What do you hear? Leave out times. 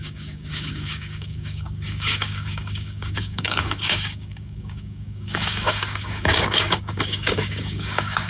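Paper and craft supplies handled on a work table: soft rustling with scattered sharp clicks and taps, over a faint steady low hum.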